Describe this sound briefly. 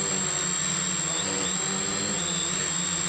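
Multirotor drone's brushless motors and propellers whining, heard from a camera on the frame. The pitch wavers up and down as the throttle changes, over a constant high-pitched tone.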